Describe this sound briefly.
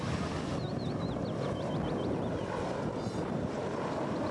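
Mil Mi-26 heavy-lift helicopter running at full power as it lifts off and climbs: a loud, steady rush of rotor and turbine noise with a fast low flutter from the main rotor.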